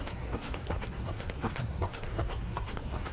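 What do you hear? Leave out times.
A trail runner's footsteps jogging on a paved path, a quick even run of footfalls over a steady low rumble.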